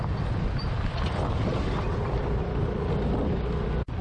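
Road noise from a vehicle moving along a rough dirt road, with wind rumbling steadily on the microphone and the engine running underneath. A faint steady hum comes in about halfway through.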